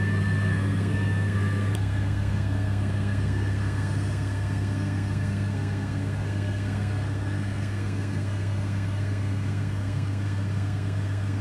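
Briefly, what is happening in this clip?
Heavy diesel road-construction machinery running steadily.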